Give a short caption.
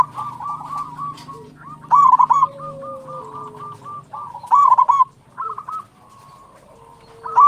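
Zebra dove (perkutut) singing.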